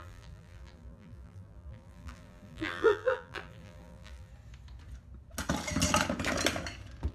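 Metal pet food bowls clinking and clattering for about a second and a half, some five and a half seconds in. A short pitched cry a little after two and a half seconds in comes before it.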